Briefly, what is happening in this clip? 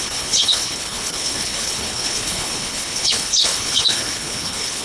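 Sparrows chirping.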